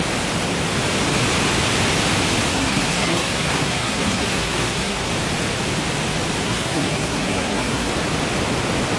Soundscapes > Nature
Leaves rustling
Recorded using a ZOOM H2essential recorder on a windy day.